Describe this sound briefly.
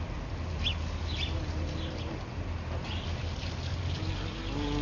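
Bumblebee buzzing as it flies among flowers.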